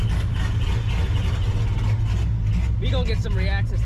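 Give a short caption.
Cammed, Procharger-supercharged 5.4-litre two-valve V8 of a 1999 Mustang GT idling steadily.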